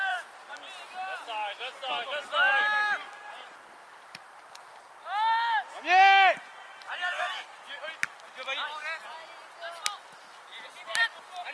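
Shouts and calls from young soccer players and people at the field: short, high-pitched cries scattered throughout, the loudest about five and a half seconds in. A few sharp taps are heard between them.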